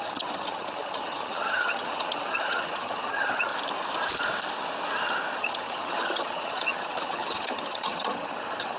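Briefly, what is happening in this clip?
Irregular sharp clicks and taps of Eurasian bullfinches at a sunflower-seed feeder, beaks working the seeds and husks and feet on the wooden perch.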